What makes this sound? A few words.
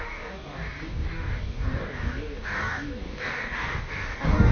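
crow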